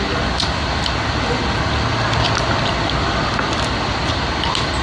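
A handful of short, sharp clicks of mussel shells being handled with long fingernails over a steady background hiss, the loudest click near the end.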